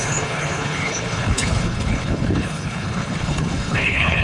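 MARC bilevel commuter train running along the tracks: a steady low rumble with engine noise. A steady hiss cuts in abruptly near the end.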